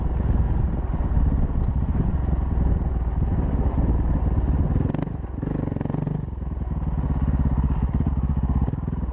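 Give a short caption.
KTM enduro dirt bike engine running steadily under throttle as the bike rides a rocky trail, heard from the rider's helmet.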